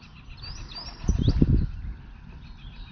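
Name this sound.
bird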